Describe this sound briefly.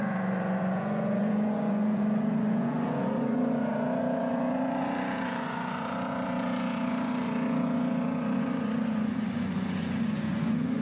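Diesel engines of an International Harvester Pay Loader 560 wheel loader and a Pay Hauler 350B dump truck running under load while the loader fills the truck.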